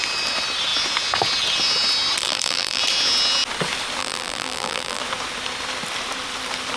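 Insect chirring: a steady high buzz that cuts off abruptly about three and a half seconds in, with a few sharp clicks during it, then a soft background hiss.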